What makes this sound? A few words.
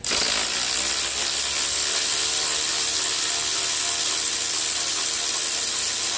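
electric ratchet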